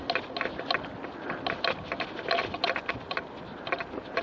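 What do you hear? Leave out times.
Mountain bike rattling over a bumpy dirt and grass track: a fast, irregular run of clicks and knocks.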